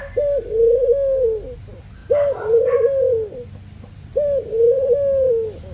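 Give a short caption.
Ringneck dove cooing.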